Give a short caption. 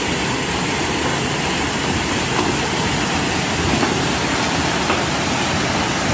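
Waterfall pouring into a rock pool: a steady, dense rush of falling water.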